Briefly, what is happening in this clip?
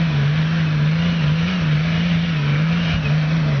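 Off-road 4x4 engines revving hard under load as they climb a steep, muddy slope, the pitch rising and falling unevenly with the throttle.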